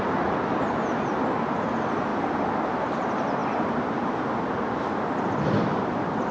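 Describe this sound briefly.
Steady outdoor background noise with small birds chirping above it.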